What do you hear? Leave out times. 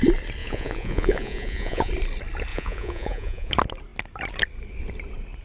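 Underwater sound picked up by an action camera in its waterproof housing: muffled water movement.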